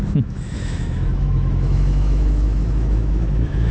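Suzuki GSX-R1000 K3's inline-four engine running steadily at low speed while filtering through slow traffic, with road and wind noise.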